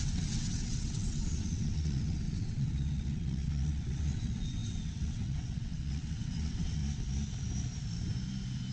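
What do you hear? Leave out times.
Diesel engine of a Thai long-tail boat running at high speed, loud and steady, with water rushing past the hull.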